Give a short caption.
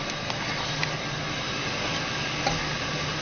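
A Ford 4.6 L V8 runs steadily in a 2004 F-150, heard from inside the cab, with the rebuilt 4R75W transmission selected in manual 1.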